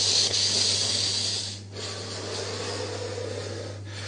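A man breathing hard in and out through his open mouth in long hissing breaths of about two seconds each, the first the loudest, to cool a tongue burning from a Carolina Reaper chili.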